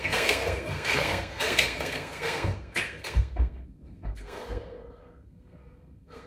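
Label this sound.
exercise equipment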